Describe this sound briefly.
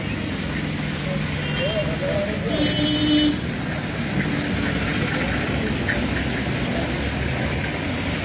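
Steady road traffic noise from passing vehicles.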